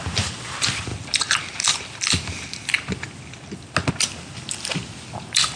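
Someone chewing food close to the microphone: a run of irregular, short crunches and wet mouth clicks.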